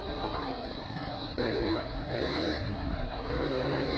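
1992 Aprilia Classic 50 Custom moped's two-stroke engine running at low speed. Its revs rise and fall a few times in the second half, each rise louder.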